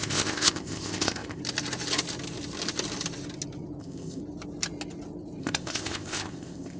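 Paper sandwich wrapper rustling and crinkling, with eating noises: crisp, crackly bursts, thickest in the first few seconds and then scattered, over a steady low hum in the car cabin.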